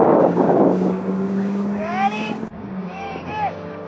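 Wind buffeting the microphone at first, then children's voices calling out over a steady low hum; the sound changes abruptly at a cut near the end.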